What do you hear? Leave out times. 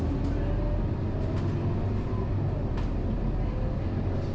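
Steady low engine and road rumble inside a moving city bus, with a faint whine that slowly rises and falls in pitch and a few light rattles from the cabin.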